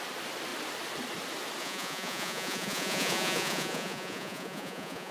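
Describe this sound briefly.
Ocean surf: shallow foamy waves washing in over the sand in a steady wash.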